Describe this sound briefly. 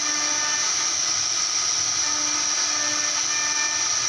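CNC router spindle running with a steady high whine as its bit carves a wooden panel.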